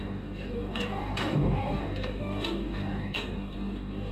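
A hand mixing dry crumbs of ground sesame and crushed biscuit in a glass bowl: a soft rustle of the crumbs, with a few light clicks of fingers against the glass.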